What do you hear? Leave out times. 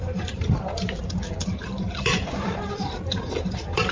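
Cooked snail shells clinking against each other and a ceramic plate as they are picked out by hand: a few sharp clicks.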